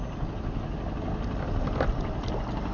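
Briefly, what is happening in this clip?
Engine of a passing river boat running steadily, growing slightly louder.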